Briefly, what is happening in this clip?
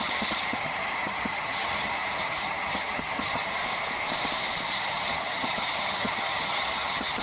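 Bicycle ridden over a rough off-road track, heard through a head-mounted action camera.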